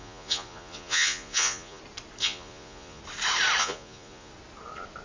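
Eating sounds: several sharp clicks of wooden chopsticks against the food and plate, then a short slurp about three and a half seconds in as a bite goes into the mouth.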